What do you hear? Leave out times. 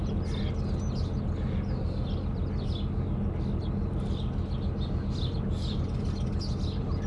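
Narrowboat engine running steadily at a slow cruise, an even low chugging thrum.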